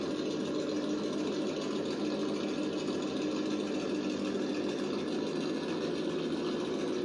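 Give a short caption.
A 1/10-scale RC crawler running as it drives and climbs over rocks: a steady mechanical drone with a level, pitched hum that holds unchanged throughout.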